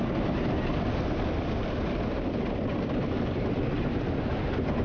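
Wooden roller coaster train running along its track: a steady, loud, deep rushing noise with no breaks.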